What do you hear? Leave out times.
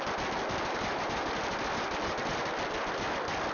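Audience applauding, a loud, steady, dense clapping.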